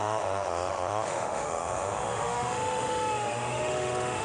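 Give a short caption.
Large two-stroke chainsaw of the Stihl 070 type ripping lengthwise along a log to saw boards, its engine held at steady high revs under load.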